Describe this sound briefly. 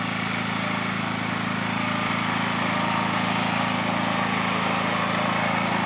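The small gasoline engine of a walk-behind wire-burying machine running steadily under load as it cuts underground dog-fence wire into the lawn.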